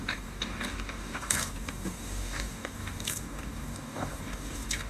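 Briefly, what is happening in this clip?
Close-miked eating sounds of sushi being chewed.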